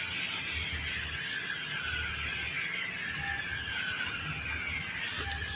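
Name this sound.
rain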